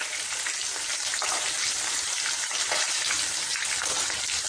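Anchovies frying in hot coconut oil: a faint, steady sizzle with scattered small crackles.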